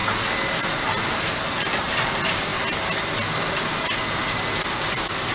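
Automated egg-handling conveyor machine running: a steady mechanical hiss with a thin high whine, and light scattered clicks as eggs roll and knock along the wire rollers.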